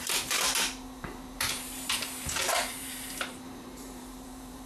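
A run of sharp clicks and taps in the first three and a half seconds as the Rotel RCD940 CD player is handled, over a steady low hum.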